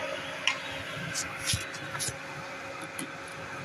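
A few light clicks and taps of a brick and an abrasive rubbing block being handled, over a low steady background hum.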